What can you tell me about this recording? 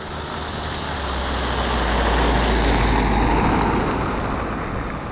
Sound effects > Vehicles
tampere car1
automobile, car